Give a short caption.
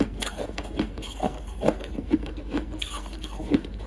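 Crushed ice being chewed right at a clip-on microphone.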